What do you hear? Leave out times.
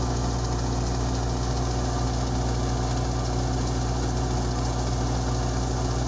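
Tractor-driven wheat thresher running at full work: a loud, steady engine-and-drum drone.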